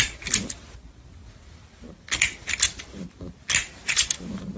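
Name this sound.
toy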